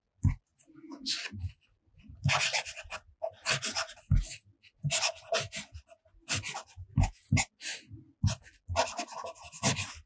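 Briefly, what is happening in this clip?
Fountain pen nib scratching across paper in quick, irregular strokes as cursive is written, with short pauses between words.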